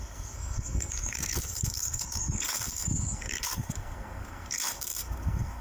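A mora knife's spine scraped down a ferrocerium rod in short, sharp strikes, about five at roughly one-second intervals, throwing sparks onto birch-bark dust to light it. Wind rumbles on the microphone throughout, and a thin, wavering high whistle runs through the first half.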